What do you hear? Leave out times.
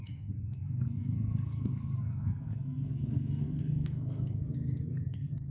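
A steady low motor drone, with light clicks of a metal spoon against a bowl now and then.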